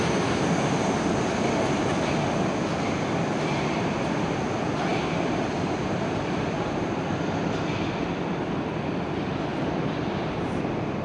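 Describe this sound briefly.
An Oka 81-760/761 Moscow metro train pulling out of the station.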